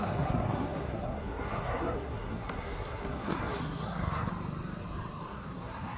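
Motorcycle running slowly along a town street, heard from the rider's seat: steady engine and road noise with passing traffic around it. There is a pair of sharp clicks around three seconds in.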